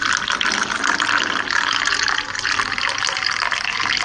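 Liquid pouring in a steady stream into a cup, with continuous splashing and bubbling.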